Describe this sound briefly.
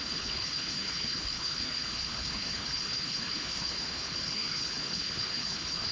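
A steady, high-pitched insect drone over an even hiss, holding one pitch without a break.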